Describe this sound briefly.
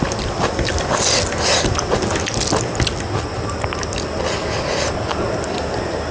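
Eating by hand: fingers squishing and mixing rice with curry on a steel plate, along with chewing.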